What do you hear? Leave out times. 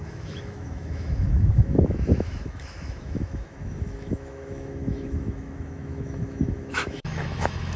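A dog nosing through garden plants and eating grass.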